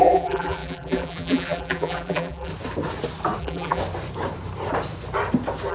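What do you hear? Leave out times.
Two dogs playing together.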